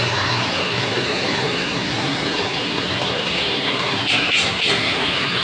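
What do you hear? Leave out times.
Steady road traffic noise.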